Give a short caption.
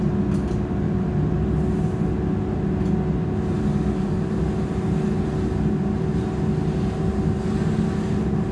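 Plating-shop machinery running, the fume extraction blower droning steadily with a tone that slowly rises in pitch.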